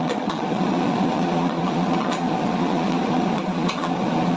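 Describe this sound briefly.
Steady loud machinery hum with one held mid-pitched tone, under irregular light metal clicks and taps of a hand wrench working the bolts of a caster wheel.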